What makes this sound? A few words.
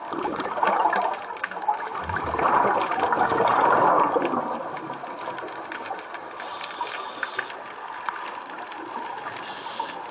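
scuba bubbles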